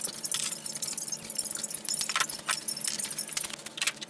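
Steel universal-joint yokes of a small tractor PTO shaft clinking and rattling as the shaft is handled and set into a bench vise: a run of sharp metallic clicks and jingles.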